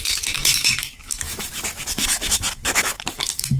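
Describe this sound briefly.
Fast, irregular scratching and rubbing on cloth right at the microphone.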